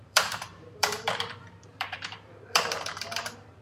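Computer keyboard being typed on: a handful of separate keystrokes at an uneven pace.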